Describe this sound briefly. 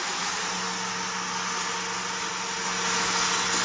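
Aluminum handle forming machine running, its electric motor and hydraulic unit humming.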